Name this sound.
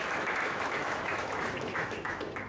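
applause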